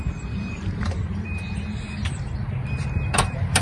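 A Chevrolet Silverado's power tailgate closing: a steady low motor hum with three high beeps spaced about a second and a half apart, then two sharp clicks near the end.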